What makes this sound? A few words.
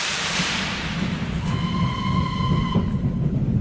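steam locomotive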